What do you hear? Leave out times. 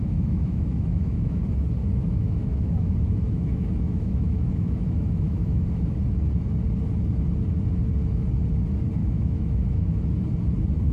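Steady low rumble of an airliner's jet engines and airflow heard inside the cabin during descent on approach.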